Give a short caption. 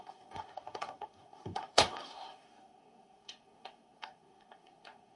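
Handling noise as a bass guitar is strapped on and settled into place.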